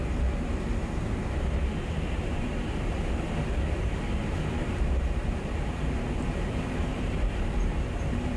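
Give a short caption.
Running noise inside a cable-hauled airport people-mover car travelling along its guideway: a steady, even rumble with a low hum.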